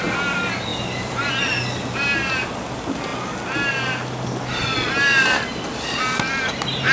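A crow cawing over and over, a loose run of harsh calls a fraction of a second to a second apart. There is one sharp click about two-thirds of the way through.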